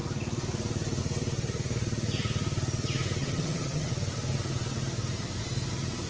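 A motor engine running with a low, steady rumble that swells a little in the middle.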